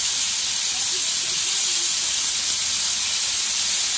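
Ground-beef smash burger patties sizzling steadily on a hot Blackstone flat-top griddle while being pressed flat.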